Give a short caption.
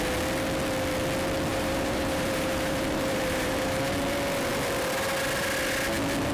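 ZMR250 mini quadcopter's motors and propellers whining steadily, recorded by the onboard camera, so the sound is loud and distorted. The pitch wavers up and down with the throttle.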